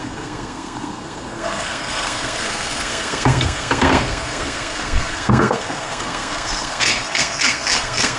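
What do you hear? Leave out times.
Chicken adobo simmering and sizzling in a skillet on a portable gas burner.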